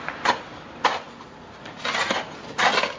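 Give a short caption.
Snow shovels and a scraper scraping and chipping at packed snow and ice on pavement: short, irregular scrapes and clinks from several people working at once.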